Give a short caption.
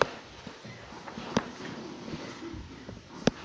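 Pages of a comic album being handled and turned by hand: scattered, irregular sharp paper crackles and taps.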